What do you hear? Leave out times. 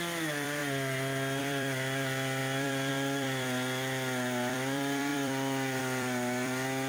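Husqvarna gas chainsaw ripping lengthwise through a log, running steadily under load.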